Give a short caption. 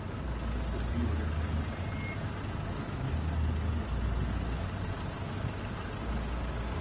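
Steady road traffic noise from passing vehicles, with wind rumbling on the microphone in uneven gusts.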